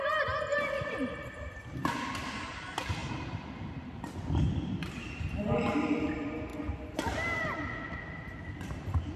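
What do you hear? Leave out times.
Badminton rally.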